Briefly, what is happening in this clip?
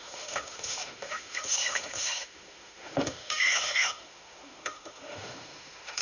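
A small fork stirring slime in a stainless steel pot, scraping and clinking against the metal.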